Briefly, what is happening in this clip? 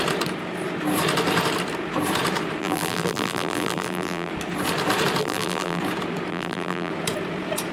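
Electric sewing machine stitching, a steady running hum that swells into several louder spells.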